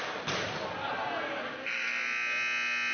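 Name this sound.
buzzer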